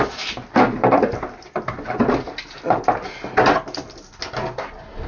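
Irregular clinks, knocks and rattles of hand tools and small metal fasteners being handled during work on a car's wheel-arch liner, about six or seven sharp strikes spread unevenly.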